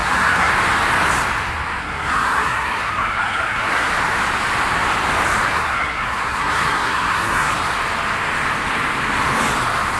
Weetfeld, Hamm, Germany - Zur Gruenen Aue 3
walking to the middle of the motorway bridge and back; Sunday evening…
gehe bis zur Mitte der Autobahnbrücke und zurück; Sonntagabend…
Before due to meet some representatives of an environmental activist organization in Weetfeld, I’m out exploring the terrain, listening, taking some pictures…
Ein paar Tage vor einem Treffen mit Vertretern der “Bürgergemeinschaft gegen die Zerstörung der Weetfelder Landschaft”, fahre ich raus, erkunde etwas das Terrain, höre zu, mache ein paar Fotos…
“Citisen Association Against the Destruction of the Environment”
(Bürgergemeinschaft gegen die Zerstörung der Weetfelder Landschaft)